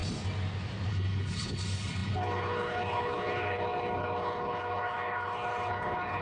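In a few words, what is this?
freight train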